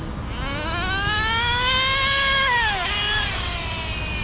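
Traxxas Nitro Rustler's 2.5 two-stroke nitro engine, tuned slightly rich during break-in, revving up in a long climbing whine. About three seconds in it drops off sharply, then gives a shorter burst that falls away.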